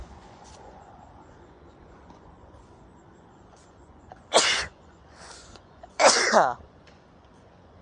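A man sneezing twice, short loud bursts about four and six seconds in, the second falling in pitch; he puts them down to pollen season.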